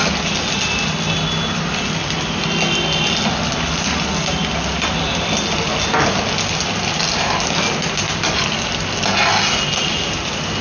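Sabudana vadas (tapioca-pearl and potato patties) sizzling steadily as they fry in hot oil in a kadai, cooking to golden brown. A perforated metal skimmer turns them, with a few light clicks against the pan.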